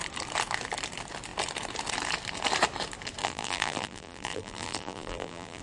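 Cellophane wrapper of a baseball card pack crinkling as it is torn open and pulled off the cards, the crackling thinning out about three and a half seconds in.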